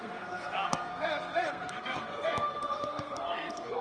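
A football being kicked in passing drills: a sharp thud about a second in and several fainter ones, over players' shouted calls and chatter.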